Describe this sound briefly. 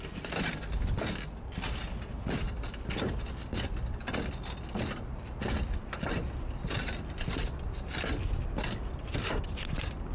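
Footsteps crossing a tiled roof.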